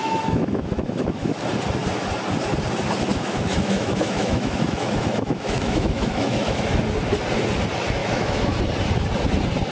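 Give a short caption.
Bernina Railway train running, heard from inside a carriage: steady rumble and clatter of wheels on the track.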